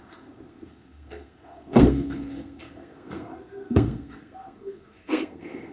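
Three dull knocks on the glass front of a reptile terrarium, the first and loudest about one and a half seconds in, the others about two and three and a half seconds later, each with a short ring.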